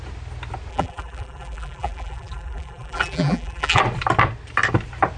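Small metal parts and screws of a large saltwater fishing reel being handled during reassembly. A few light clicks are followed, from about three seconds in, by a cluster of louder metallic clinks and knocks. A steady low hum runs underneath.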